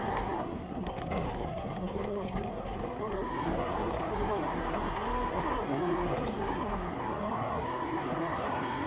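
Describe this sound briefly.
Engine of a competition safari off-road racing vehicle, heard from inside the cab under hard driving on a loose quarry track. Its pitch rises and falls repeatedly as it accelerates and backs off, over steady gravel and tyre noise.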